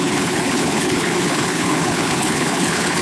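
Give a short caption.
Kubota crawler combine harvester running steadily with its diesel engine and threshing machinery working, a continuous even drone.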